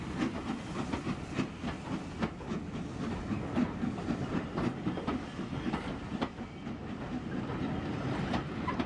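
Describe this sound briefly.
GNR No. 1744, an N2 class 0-6-2 tank steam locomotive, starting a train away: a hiss of steam.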